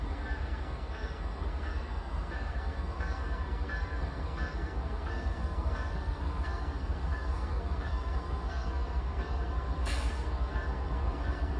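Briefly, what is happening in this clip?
CN General Electric C44-9W diesel locomotives running low and steady as the consist rolls slowly past, growing louder as the lead unit draws near.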